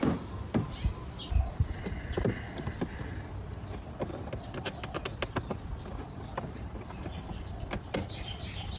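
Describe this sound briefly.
Plastic side skirt of a Honda PCX 150 scooter being pressed into place, its plastic tabs and clips clicking and knocking into their slots. About a dozen sharp clicks come at irregular intervals.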